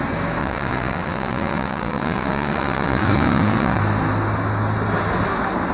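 Background road traffic, with a vehicle engine's low hum swelling about three seconds in and fading away.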